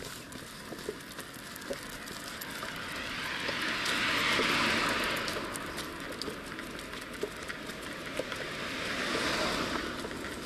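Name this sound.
passing vehicles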